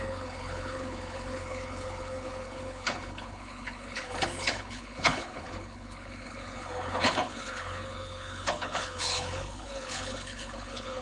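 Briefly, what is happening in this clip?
49 hp JCB diesel engine of a JCB 3DX Xpert backhoe loader running steadily while the backhoe digs, with a steady whine over the engine hum. Sharp clanks and knocks from the backhoe arm and bucket come at irregular intervals, about a dozen times.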